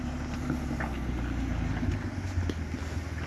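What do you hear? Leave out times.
An off-road Jeep's engine working through a rock obstacle, its low note swelling and easing off as the throttle comes on and off.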